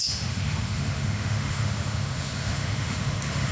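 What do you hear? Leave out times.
Infant macaque giving short, very high squeals that fall steeply in pitch, in quick clusters, as an adult macaque grabs and pins it: distress calls.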